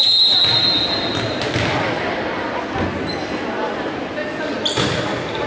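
Volleyball referee's whistle, one steady high blast of about a second and a half, signalling the serve, over crowd chatter in a large gym. Near the end a volleyball is struck with a sharp smack.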